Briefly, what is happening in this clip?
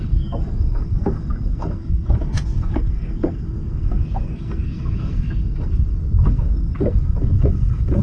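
Wind on the microphone and water lapping against a bass boat's hull.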